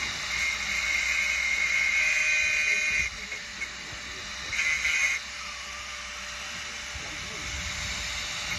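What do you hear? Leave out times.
Handheld angle grinder running with a steady whine.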